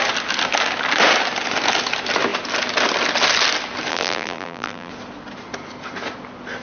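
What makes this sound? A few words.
plastic bag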